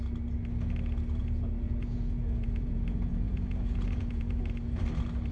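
Double-decker bus in motion, heard from inside on the upper deck: a low engine and road rumble with a steady hum and light rattles of the bodywork.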